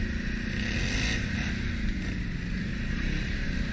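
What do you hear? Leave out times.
ATV engine running steadily on a trail ride, its pitch rising and falling a little with the throttle.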